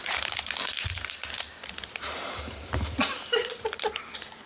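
Foil wrapper of a Pokémon card booster pack crinkling as it is handled, with dense sharp crackles for the first second and a half, then quieter, and scattered crackles again later on.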